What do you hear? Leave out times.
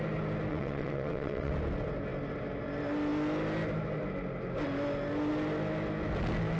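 Porsche race car's flat-six engine at racing speed, heard from inside the cockpit.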